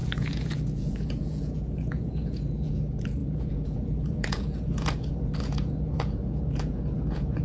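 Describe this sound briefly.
Close-up biting and chewing of homemade baked cornstarch bites: irregular sharp crunches and crackles, over a steady low hum.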